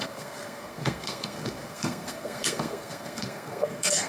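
Scattered light clicks and taps of hands handling a 3D printer's aluminium frame and gantry parts and a hand tool, with a short scrape about four seconds in.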